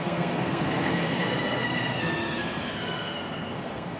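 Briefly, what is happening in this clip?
Long Island Rail Road M7 electric multiple-unit train running in along the platform: a steady rolling rumble of the passing cars.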